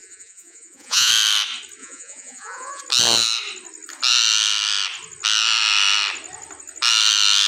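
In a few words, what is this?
parakeet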